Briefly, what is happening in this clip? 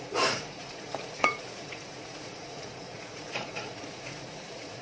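A spoon stirring thick mango pickle masala in a metal pot.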